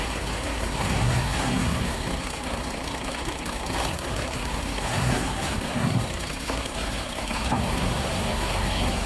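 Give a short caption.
Long 2510 DTC tractor's three-cylinder diesel engine running while the tractor is driven back and forth.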